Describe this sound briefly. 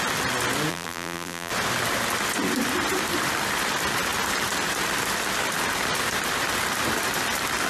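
Heavy rain pouring down steadily on a balcony and garden, with scattered sharp ticks of drops striking.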